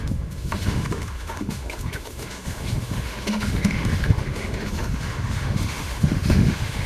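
Muddy water and sand being poured and scraped out of an aluminium pot onto a plastic gold classifier sieve, a steady trickling and splashing through the mesh with scattered small knocks.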